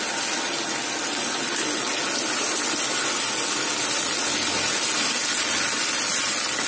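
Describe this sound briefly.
Blended tomato sizzling in hot oil with softened onions in a kadai, a steady hiss, as it is stirred in with a wooden spatula.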